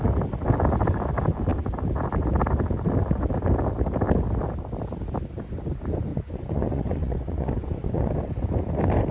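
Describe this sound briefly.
Loud wind buffeting the microphone by choppy sea, a rumbling rush that rises and falls in gusts.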